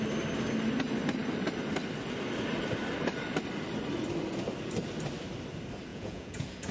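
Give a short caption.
EN57 electric multiple unit approaching and running past: a low hum as it nears.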